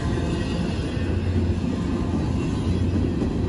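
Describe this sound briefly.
Double-stack intermodal freight train's well cars rolling past close by: a steady rumble and rattle of steel wheels on the rails.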